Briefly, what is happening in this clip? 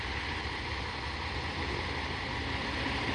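Moka 14 series diesel railcar running with its engine idling at a station.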